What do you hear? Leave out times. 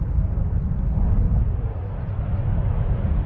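Rolls-Royce Merlin V12 of a P-51D Mustang making a low, fast pass.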